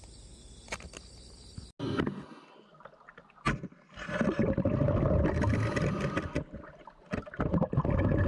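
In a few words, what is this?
water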